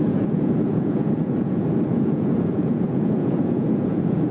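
Steady loud roar inside the cabin of a Boeing 737-300 rolling out on the runway after touchdown with its ground spoilers up: the CFM56-3 engines and rushing air, heard from a seat over the wing.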